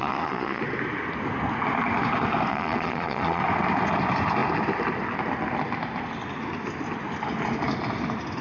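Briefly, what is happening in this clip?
Road traffic at a rail grade crossing: vehicles pass one after another in rising and falling swells over a low, steady rumble.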